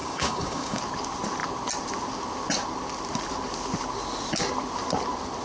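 About seven sharp taps at irregular intervals, over a quiet background with a faint steady high tone.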